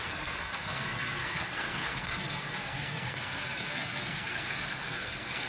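Battery-powered TrackMaster toy train engine running steadily on its track, a small electric motor's even whir.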